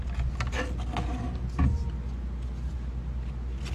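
Thin plywood cutouts being shifted and set down on a craft mat: a few light clicks and scrapes, then a single knock a little under two seconds in, over a steady low hum.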